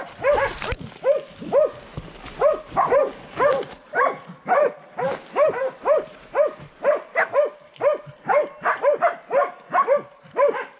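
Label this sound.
dog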